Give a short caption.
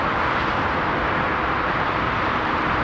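Steady rushing jet aircraft noise on an airport apron, even and unbroken, with a faint hum beneath.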